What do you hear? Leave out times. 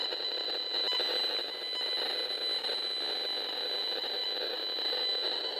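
Safe and Sound Pro II broadband RF meter's speaker sounding the microwave signals it picks up: a steady high-pitched whine with several fixed tones over a crackling buzz. Its owner takes the signal for radiation from a distant cell tower.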